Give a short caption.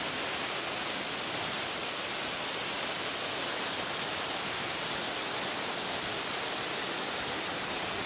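Scheidegg waterfall.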